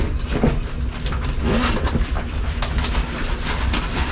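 Rustling and light knocks of a fabric travel organizer bag being handled and stuffed into a rolling suitcase's compartment, with a couple of short, faint low hums.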